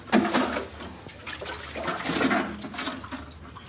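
Water splashing and pouring from a bucket hauled up out of a hand-dug well on a rope. It comes in bursts, the first and loudest starting suddenly about a third of a second in.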